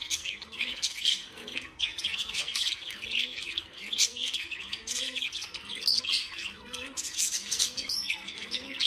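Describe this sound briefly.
A flock of budgerigars chattering and warbling in a dense, unbroken stream of high chirps and squawks.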